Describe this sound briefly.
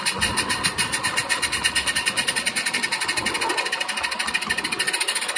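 Exhaust beats of a 16mm-scale Roundhouse live-steam model of a Vale of Rheidol locomotive.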